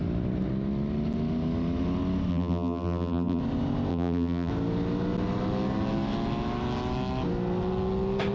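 Aprilia Tuono 660's parallel-twin engine pulling through a gear, its pitch rising slowly and steadily. About seven and a half seconds in it shifts up: the pitch drops briefly, then climbs again.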